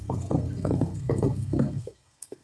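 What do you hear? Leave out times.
Water splashing and sloshing irregularly as a person wades through a shallow, muddy pond.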